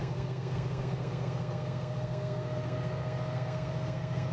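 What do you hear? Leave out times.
Diesel locomotive hauling a passenger train, heard from an open coach window.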